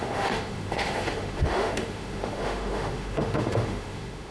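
Small cardboard toy boxes being pushed and set down on a tabletop: a series of light knocks, the loudest a dull thump about one and a half seconds in, then a quick run of three near the end.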